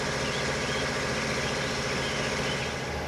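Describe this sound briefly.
Steady mechanical hum from an idling machine, its pitch shifting suddenly a few times, with birds chirping throughout.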